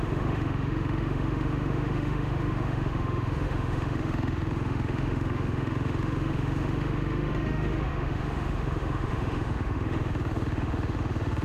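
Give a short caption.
Off-road motorcycle engine running steadily while being ridden.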